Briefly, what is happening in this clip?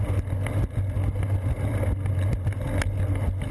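Steady low rumble of wind buffeting and riding vibration picked up by a seat-post-mounted GoPro Hero 2 in its housing as the bicycle rolls along a concrete path.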